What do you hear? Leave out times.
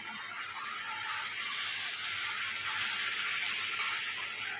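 Boiled chow mein noodles sizzling in hot oil in a frying pan as they are tossed and stirred with a spatula. The sizzle starts suddenly and holds steady, with a couple of short clicks from the utensils.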